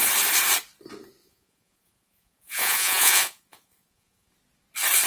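Aerosol cleaner sprayed through a thin straw in three short hissing bursts, each about a second long, onto the armature of a Tri-ang X500 model-railway motor to clean it.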